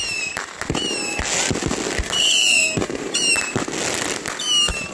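Consumer aerial fireworks going off: a rapid run of sharp bangs mixed with short whistles that fall in pitch, and crackling bursts in between.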